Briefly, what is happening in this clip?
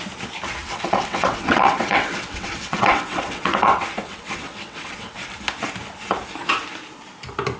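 Irregular clicks and knocks of hard plastic shower-unit parts being handled and pushed into place.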